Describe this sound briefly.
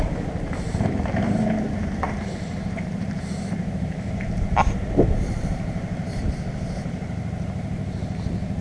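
A motor vehicle engine running steadily as a low hum.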